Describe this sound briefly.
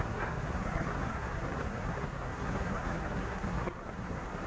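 Wind rushing over the phone's microphone on a moving motorcycle: a loud, steady rush with a low rumble underneath, dipping briefly a few times.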